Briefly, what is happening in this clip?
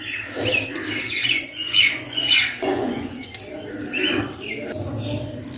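Small birds chirping over and over in short high calls, with wet mud squelching and slapping as it is pressed and smoothed by hand.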